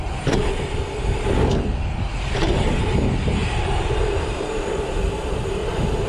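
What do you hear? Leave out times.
Dirt jump bike's knobby tyres rolling over gravel and the asphalt pump track, a continuous rumble with a steady hum, with wind rushing over the camera microphone. Scattered knocks from the bike hitting bumps and rattling.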